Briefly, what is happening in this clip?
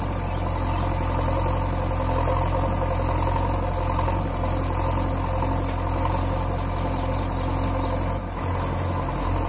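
A vehicle engine idling steadily.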